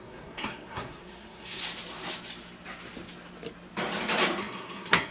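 Kitchen handling noises as a foil-covered baking dish is put into a gas range oven: rustling and scraping in several bursts, the loudest about three and a half seconds in, then two sharp knocks near the end as the oven door or rack shuts.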